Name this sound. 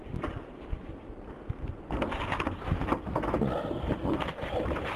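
bleep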